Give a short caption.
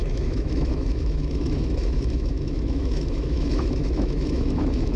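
Steady wind rush on a bicycle-mounted camera's microphone at riding speed, mixed with the rolling of road-bike tyres on rough asphalt.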